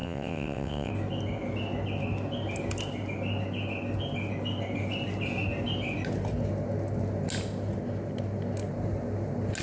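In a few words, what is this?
glue gun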